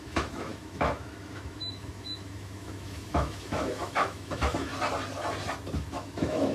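A wooden spoon stirring and scraping spice paste around a non-stick pot, knocking against the pan. There is a sharp knock about a second in and a dense run of scraping and knocking in the second half. Two short high beeps come near two seconds in.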